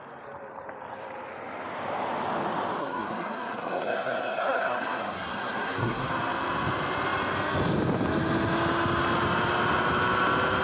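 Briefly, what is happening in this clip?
Sur-Ron X electric dirt bike's motor whining.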